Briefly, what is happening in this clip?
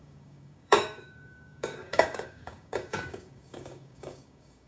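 Stainless steel mixing bowl clanking against a stand mixer's base as it is set on and locked into place: one loud clank that rings briefly.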